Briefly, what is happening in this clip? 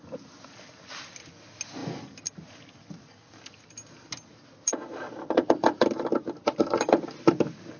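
Small metal tools and fasteners clicking and rattling as a hiking-strap fitting is undone.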